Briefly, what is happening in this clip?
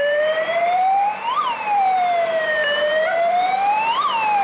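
Fire engine's siren wailing.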